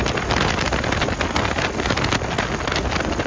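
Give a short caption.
Honda SL70 minibike with a Lifan 125cc single-cylinder four-stroke engine running steadily while riding along, mixed with constant wind rush on the microphone.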